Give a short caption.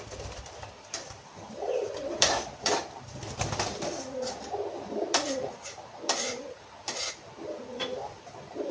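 Pigeons cooing, low and wavering, with a few sharp clicks in between.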